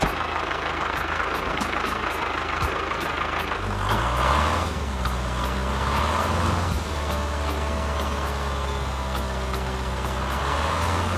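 A diesel tractor engine running steadily with a regular ticking knock, picking up speed about three and a half seconds in.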